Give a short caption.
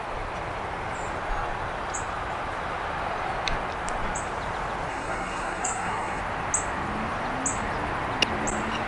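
Outdoor ambience.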